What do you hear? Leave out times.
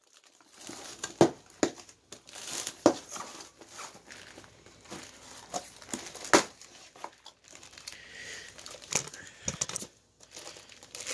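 A cardboard box being cut open and unpacked by hand, with scattered knocks, scrapes and rustles.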